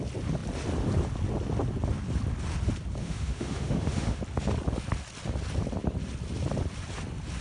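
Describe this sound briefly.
Wind buffeting the microphone in uneven gusts over the rush and slap of choppy water along a moving sailboat's hull.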